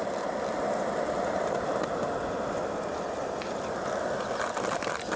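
Skateboard wheels rolling over rough concrete, a loud steady rumble, with a few sharp clicks along the way. It cuts off suddenly near the end.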